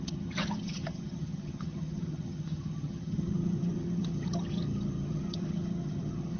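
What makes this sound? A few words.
motor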